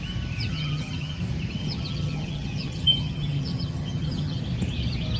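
Several songbirds chirping and singing at dawn, many short quick notes overlapping, with one brief louder note about two and a half seconds in. A low steady rumble lies underneath.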